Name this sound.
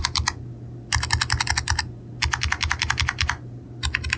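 keyboard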